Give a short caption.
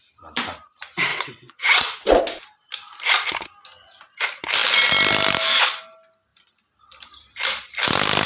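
Metal engine parts and hand tools clinking.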